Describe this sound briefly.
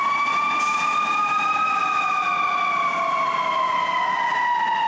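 Fire pumper truck's siren wailing: one slow cycle.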